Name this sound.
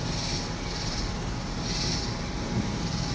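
insects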